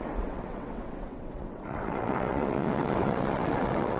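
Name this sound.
ocean waves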